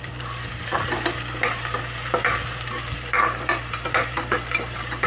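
A steel spoon scraping and clinking irregularly against the base of a pressure cooker, starting about half a second in, as chopped carrots, crushed ginger and garlic and whole spices are stirred in melted Dalda, with a light sizzle of frying underneath.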